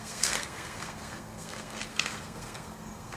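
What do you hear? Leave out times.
Loose, rotten silage and muck being dug out by hand and tossed into a loader bucket: three short scraping, rustling strokes, the first the loudest, over a faint steady low hum.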